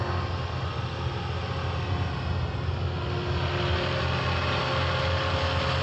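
Scale RC model helicopter, a Hughes 300C on 500-size helicopter mechanics, flying: a steady whir of rotor blades with a motor whine. It grows louder about three and a half seconds in as it comes closer.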